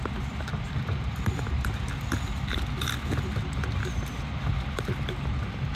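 Wet squelching and scattered small clicks from a hand working inside a plucked rooster's body cavity, loosening the internal organs for evisceration, over a low steady rumble.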